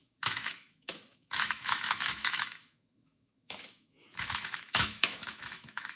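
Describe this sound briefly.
Mike and Ike candies rattling and clicking against a clear plastic bowl as fingers with long acrylic nails rake through and pick them out.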